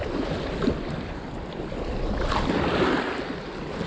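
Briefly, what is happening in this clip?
Wind buffeting the microphone, with water splashing at the shoreline.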